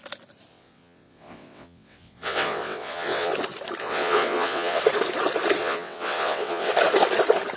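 Water splashing and sloshing in a basin as a hand churns and scrubs toys under the water. Mostly quiet at first with a single click, then the splashing starts suddenly about two seconds in and keeps on busily.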